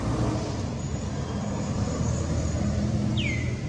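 Steady low outdoor rumble of distant road traffic. Near the end, a short high whistle-like call slides down in pitch.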